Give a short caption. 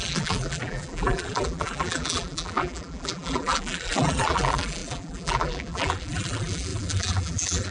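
Jeep Wrangler JK plastic front grille being worked loose by hand: scattered plastic clicks, rattles and knocks as its clips and tabs let go.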